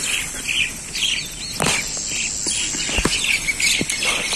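Small birds chirping over and over in the background, faint and unhurried. A single sharp click cuts across them about two seconds in.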